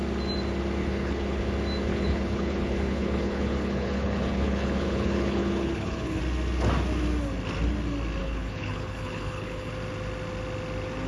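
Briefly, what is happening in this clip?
Manitou MVT 1332 SL telehandler's diesel engine running steadily while the boom is lowered.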